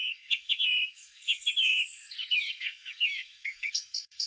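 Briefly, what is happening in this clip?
Songbirds singing.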